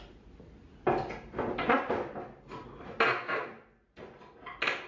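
A string of sharp metallic clinks and clatters as old nails are worked out of a pallet board with a hand tool and dropped into a tray of pulled nails.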